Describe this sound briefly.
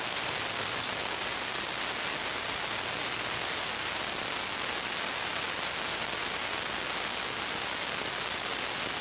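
A steady, even hiss, with a few faint sharp clicks of kitchen scissors snipping fish.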